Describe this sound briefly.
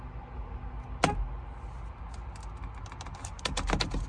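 Car horns of a Lexus and a Nissan given quick taps: about a dozen very short beeps at irregular intervals.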